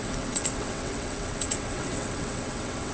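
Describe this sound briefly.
Scattered clicks of a computer mouse and keyboard.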